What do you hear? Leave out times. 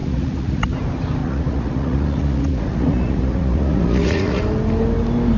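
A motor engine running steadily, its drone gliding slowly in pitch.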